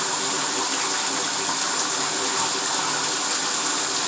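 Bathtub filling: water running steadily from the tap into the tub.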